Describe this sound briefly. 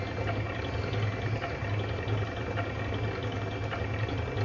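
Brushless motor of a homemade coil-winding machine running steadily, spinning the spindle as enamelled copper wire is wound onto a coil. It gives a low hum that pulses evenly, with a light whirr over it.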